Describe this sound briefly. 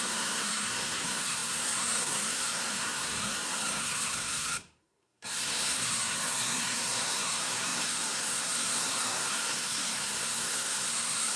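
DeWalt Atomic DCS369 20V compact cordless reciprocating saw with a 6-inch Avanti Pro blade, cutting slowly through a 2x4 on a 1.5 Ah battery; its pitch wavers as it works through the wood.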